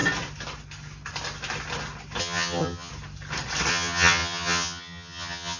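Plastic food packet rustling as chilli cheese nuggets are tipped into an air fryer basket, with small irregular knocks and handling noises, over a faint steady low hum.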